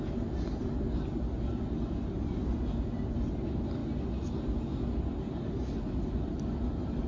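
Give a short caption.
Steady low rumble of a Sydney Trains Waratah B-set electric train running between stations, heard from inside the carriage.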